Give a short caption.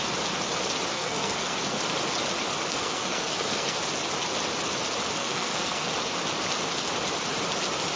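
Heavy rain falling steadily: a dense, even hiss of drops with no let-up.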